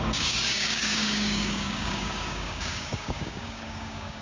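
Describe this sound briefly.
Volvo B9TL double-decker bus engine running as the bus moves off past the stop.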